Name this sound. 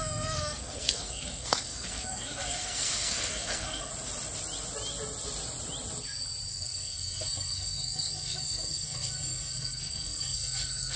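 chicken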